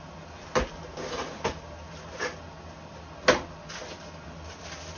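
Cardboard box being handled as a boxed Lionel boxcar is drawn out of it: a handful of short knocks and scuffs, the loudest about three and a half seconds in.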